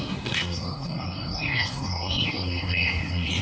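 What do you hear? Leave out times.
Small birds chirping faintly in short calls over steady outdoor background noise.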